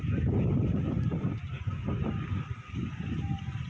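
Wind buffeting the phone's microphone: a loud, uneven low rumble that swells and dips, easing off a little in the second half.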